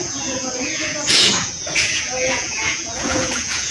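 Outdoor ambience of birds cooing with people's voices in the background, and one short, sharp, high sound about one and a half seconds in.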